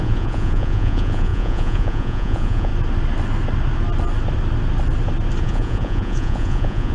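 Steady low rumble of a car picked up by its dashcam microphone: engine and road noise.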